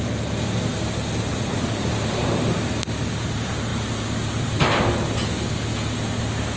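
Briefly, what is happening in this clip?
Steady industrial plant noise: an even hiss with a constant low hum, like the ventilation fans and ductwork of a factory, with a few brief bumps.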